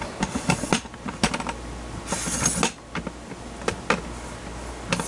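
Handling noise: irregular light clicks and taps, with a short rustle about two seconds in.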